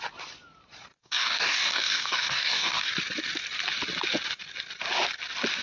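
Raw chicken pieces going into hot oil in a pan over a wood fire: a sudden sizzle starts about a second in, then steady sizzling with crackles.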